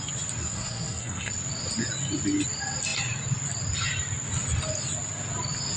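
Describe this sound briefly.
Steady high-pitched insect drone from the forest, with a few faint short chirps scattered over it.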